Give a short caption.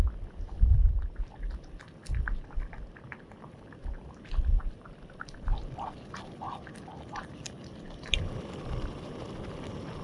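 A thick oat risotto simmering in a Trangia pot on a gas burner, with small wet pops and clicks over low thumps.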